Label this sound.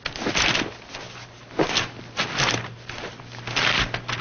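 paper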